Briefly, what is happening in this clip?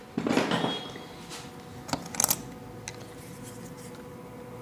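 Hand tools, pliers and a screwdriver, clicking and scraping on the plastic switch and wires of an electric kettle whose burnt switch terminal is being cut out and bridged.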